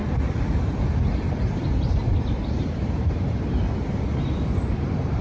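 Steady low outdoor rumble, with a few faint high chirps now and then from about one and a half seconds in.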